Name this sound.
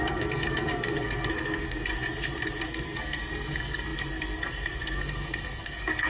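truck engine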